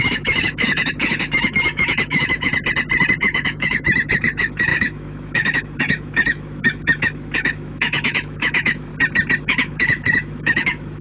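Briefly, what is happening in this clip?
Peregrine falcon calling loudly.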